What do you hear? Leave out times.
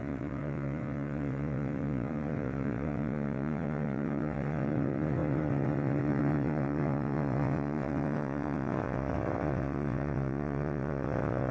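Walk-behind lawn mower engine running steadily while mowing.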